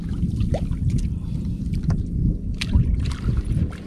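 Low, steady rumble of wind on the microphone and water moving around a small outrigger boat, with a few light knocks.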